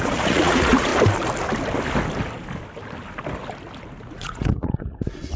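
Water sloshing and splashing as a person wades through a flooded river channel, with some wind on the microphone. A few sharp splashes come near the end, then the sound goes muffled as the camera dips under the water.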